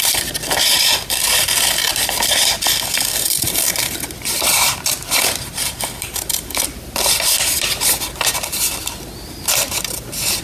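Scissors snipping through a sheet of paper in a run of short, irregular, faint snips while cutting around the edges of a paper cutout.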